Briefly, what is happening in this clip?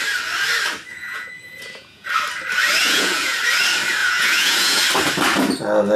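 Mini-Z radio-controlled car's small electric motor and gears whining.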